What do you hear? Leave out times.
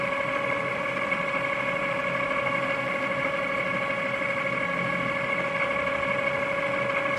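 Metal-spinning lathe running, turning a copper blank on its mandrel, with a steady whine of several held tones.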